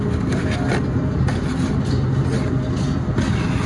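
A steady low rumble of background noise with a few faint clicks and rustles from Hot Wheels blister-card packages being handled on a cardboard display.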